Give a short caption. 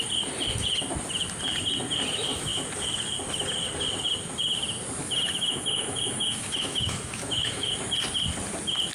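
Insects chirping steadily in a fast regular pulse over a continuous high buzz.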